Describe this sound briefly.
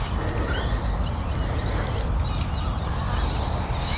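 Outdoor background ambience: a low steady rumble with faint, scattered bird calls.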